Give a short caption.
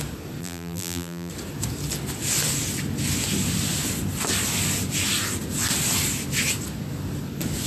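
Bare feet stepping softly on a wooden parquet floor.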